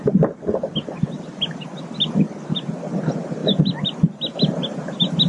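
Newly hatched mallard ducklings peeping under the hen on the nest: a quick run of short high peeps that starts about half a second in, over low rustling.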